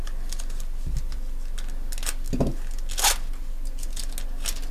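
Foil wrapper of a Bowman Chrome baseball card pack being torn open and crinkled: a run of small crackles and clicks, with a longer tear about three seconds in.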